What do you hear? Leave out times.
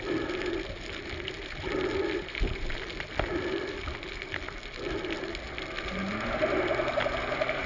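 Underwater water noise on a submerged camera's microphone: gurgling and rushing.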